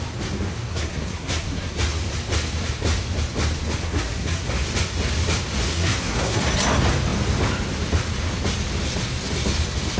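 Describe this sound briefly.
Union Pacific freight train's tank cars and covered hoppers rolling past close by.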